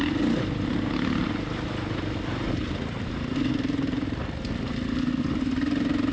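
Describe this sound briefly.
Single-cylinder enduro motorcycle riding off-road. Its engine note rises and falls over and over as the throttle opens and closes.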